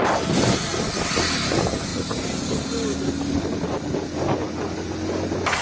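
Two-wheeler engine running steadily while riding along the road, with road and wind noise.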